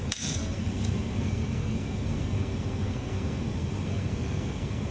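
Steady low machine hum in the background, even and unbroken, with a brief high hiss about half a second in.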